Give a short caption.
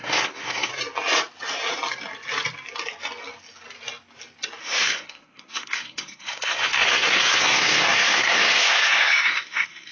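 Baking paper being pulled out from under loose baked granola on a metal baking tray, crackling and rustling as the granola clusters slide off it onto the tray.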